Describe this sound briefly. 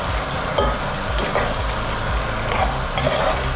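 Pork and liver cooking in their soy-vinegar marinade in a pot, stirred with a black plastic spatula that scrapes and knocks lightly against the pot a few times, over a low steady hum.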